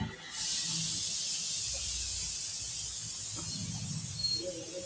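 A steady, high-pitched hiss that starts suddenly about half a second in and slowly fades.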